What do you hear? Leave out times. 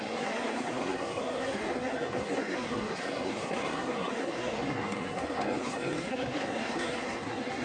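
Intermodal freight train of trailers on flatcars rolling past close by: steady wheel-on-rail noise with repeated clicking over the rail joints and a high squeal from the wheels.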